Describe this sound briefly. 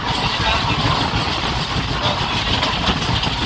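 Steady onboard noise of an Indian Railways passenger coach: a low rumble with a hiss above it, with no distinct events.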